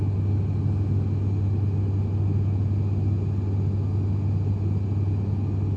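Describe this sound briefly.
Steady drone of the ATR 72-500's Pratt & Whitney PW127 turboprop engine and propeller heard inside the passenger cabin in flight, with a deep even hum.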